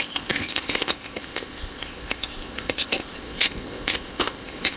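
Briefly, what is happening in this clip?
Machete chopping harvested cassava roots off their woody stems.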